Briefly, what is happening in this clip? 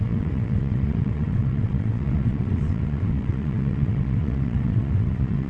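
Steady cabin drone of a Fokker 50's twin turboprop engines and propellers, heard from a seat by the wing on approach to landing.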